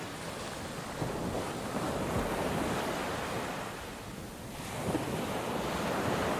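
Small waves breaking on a shingle beach, the surf swelling and washing back twice.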